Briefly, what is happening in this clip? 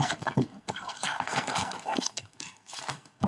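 Cardboard Panini Chronicles basketball blaster box being torn and pried open by hand.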